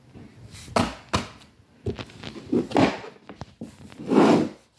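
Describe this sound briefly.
Hard plastic Roomba parts being handled: irregular knocks, clacks and rubbing as dust bins and other parts are picked up, set down and moved about on a wood-look floor.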